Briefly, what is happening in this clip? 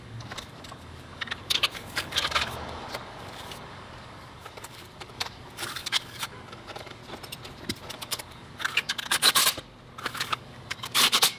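Light metallic clicking and clinking in short bursts as the intake manifold bolts are handled, threaded in and run down with hand tools.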